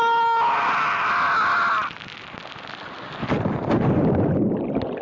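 A man's long yell over loud rushing water as he shoots down the end of a water slide, for about two seconds. From about three and a half seconds in comes a low, muffled churning of water as the phone goes under in the splash pool, fading near the end.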